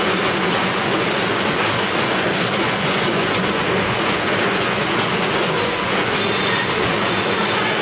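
Steady, even rushing noise that does not let up, like heavy rain falling.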